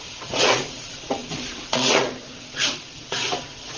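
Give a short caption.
Spatula scraping and stirring around a wok as blended spice paste fries in oil, sizzling.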